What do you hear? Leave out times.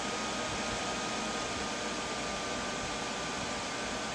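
Steady whir of desktop PC cooling fans in an open case, with a faint whine that sinks slightly in pitch.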